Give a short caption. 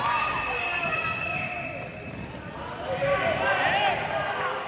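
Basketball game on an indoor court: a ball bouncing on the floor, sneakers squeaking in short pitched squeals, and players and spectators calling out, all echoing in a large sports hall.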